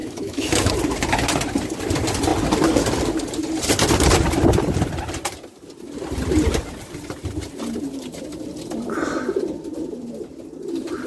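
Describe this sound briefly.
A flock of racing pigeons cooing in a loft: a steady, overlapping low cooing.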